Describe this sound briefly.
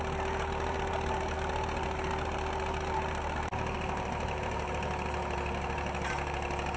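Engine of a clay brick-making machine running steadily while its auger turns through wet clay in the feed hopper: a low hum with a steady whine above it that sags slightly in pitch as it goes.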